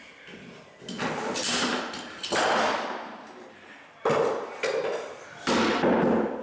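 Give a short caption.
Hammer nailing wooden carpet tack strip down onto a wood subfloor: quick runs of sharp blows, several to each nail, with short pauses between runs as the strip is moved along the wall.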